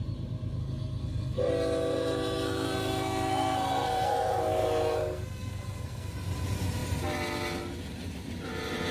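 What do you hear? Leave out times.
Union Pacific freight train.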